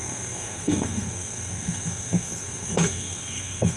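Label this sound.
rooster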